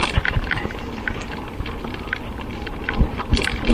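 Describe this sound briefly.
Giant Trance X 29 mountain bike ridden over a dirt singletrack: tyres rumbling on the trail under a constant irregular rattle and clatter of clicks from the bike as it takes the bumps, louder in a few rougher stretches.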